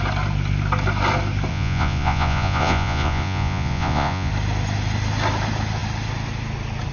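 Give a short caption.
Heavy diesel engine of an earthmoving machine running steadily.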